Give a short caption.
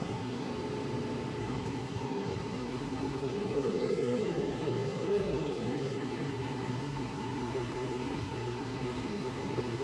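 Chassis dynamometer rollers spun by the dyno's motor at about 31 mph during a coast-down calibration.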